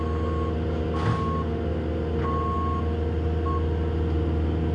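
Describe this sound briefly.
Bobcat compact track loader's diesel engine running steadily.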